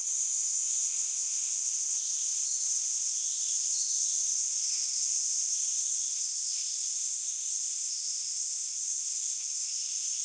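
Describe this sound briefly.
A steady, high-pitched insect chorus chirring without a break.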